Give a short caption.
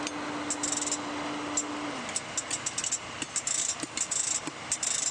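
Repeated sharp metal-on-metal strikes and clinks from hand tools working a steel rail, over the steady running of track-maintenance machinery.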